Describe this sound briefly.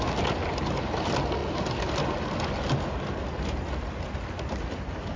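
Bachmann G-scale model train with the black Diesel shunter passing with tank wagons: the hum of its electric motor and the wheels running on the track, with many light clicks as they pass over the rail joints.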